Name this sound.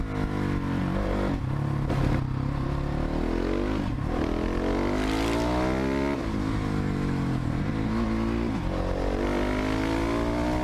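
motorcycle engine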